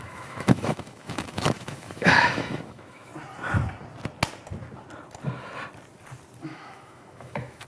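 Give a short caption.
Pine foliage rustling and branches being handled as two people bend and wire a large ponderosa pine.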